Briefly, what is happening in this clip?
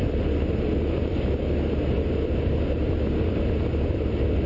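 Single-engine Cessna's piston engine and propeller at takeoff power, heard from inside the cabin during a touch-and-go takeoff and climb.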